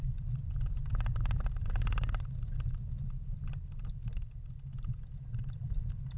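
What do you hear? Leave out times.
Vehicle driving slowly over a rough dirt road, heard from inside the cabin: a steady low rumble of engine and tyres with frequent short rattles and knocks as it rides over the uneven surface.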